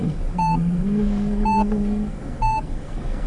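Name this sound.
patient monitor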